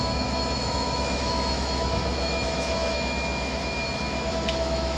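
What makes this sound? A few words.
freight train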